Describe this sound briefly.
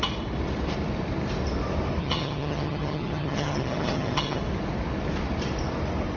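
Vertical form-fill-seal pouch packing machine with an auger filler, running and packing flour into pouches.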